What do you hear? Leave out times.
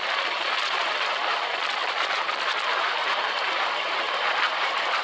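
Sand rail (dune buggy) driving across sand dunes, recorded on board: a steady, even mix of engine and rattling chassis noise.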